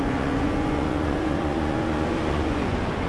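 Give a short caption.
Bajaj Pulsar NS200's single-cylinder engine pulling under way, with wind rushing over the microphone.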